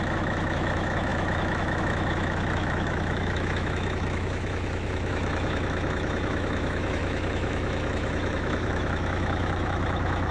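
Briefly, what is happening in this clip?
Heavy diesel engine of a Freightliner semi truck idling steadily, with a constant low hum and a dense clatter over it.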